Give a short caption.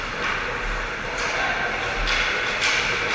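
Ice hockey game heard across an indoor rink: a steady echoing wash of skating and play.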